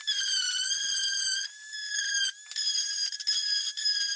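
Electric random orbit sander running on a wooden drawer: a steady high-pitched motor whine over a sanding hiss. The hiss drops out briefly about two seconds in, while the whine keeps going.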